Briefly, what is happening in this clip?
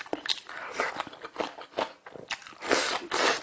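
Close-miked eating of Jjajjaroni black-bean-sauce instant noodles.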